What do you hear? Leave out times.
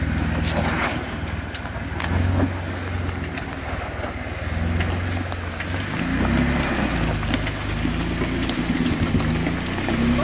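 An off-road Jeep's engine working through a rock obstacle, its low note swelling and easing off as the throttle comes on and off.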